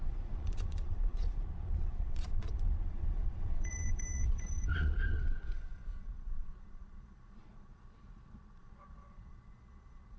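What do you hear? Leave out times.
Mercedes-Benz S-Class in motion at about 20 mph, heard from inside the cabin as a steady low road rumble.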